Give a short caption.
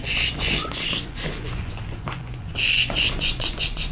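Kittens pawing and clawing at denim jeans.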